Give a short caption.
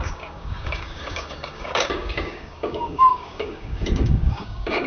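Irregular scraping, clicks and knocks as a worn stock plastic bushing is worked out of a trailer leaf-spring eye.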